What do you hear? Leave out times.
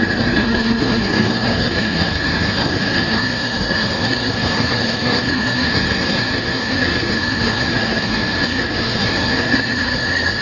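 Copeland three-phase semi-hermetic refrigeration compressors and their condenser fans running together under load: a steady mechanical hum with a high-pitched whine held over it, unchanging throughout.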